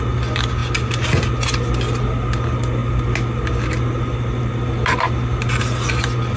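Sharp plastic clicks and taps from handling a DJI Neo drone and its rear battery, with a loudest double click about four and a half seconds in, over a steady low hum.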